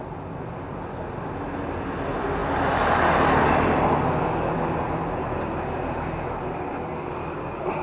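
A motor vehicle passing on the street over steady traffic noise, growing louder to a peak about three seconds in and then slowly fading.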